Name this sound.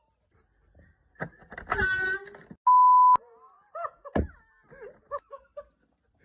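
air horn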